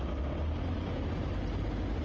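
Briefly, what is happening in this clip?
Subway train in motion: a loud, steady low rumble with an even rushing noise over it.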